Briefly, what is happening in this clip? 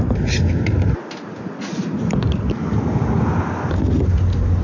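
Scissors snipping and stripping a fuel pump's thin electrical wires on a plastic table: a handful of separate sharp clicks and snips.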